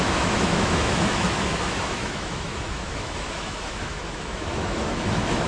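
Sea surf breaking and washing up a sandy beach, a steady rush of water that eases a little midway and builds again near the end.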